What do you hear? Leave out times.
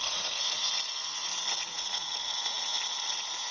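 Big-game conventional fishing reel's drag singing steadily as a hooked blue shark runs and pulls line off against it.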